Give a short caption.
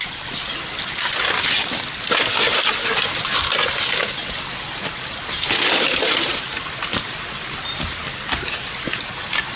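Lengths of split bamboo being handled and knocked together.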